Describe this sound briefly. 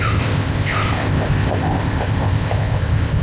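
Steady low rumble of outdoor background noise.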